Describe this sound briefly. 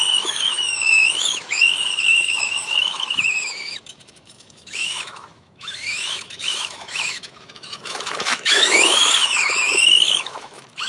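Tamiya sport-tuned 21-turn electric motor and gearbox of an RC rally car whining under throttle as it spins donuts, the high whine rising and falling in pitch.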